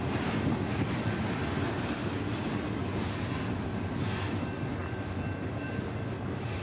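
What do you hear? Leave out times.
Freight train passing close by.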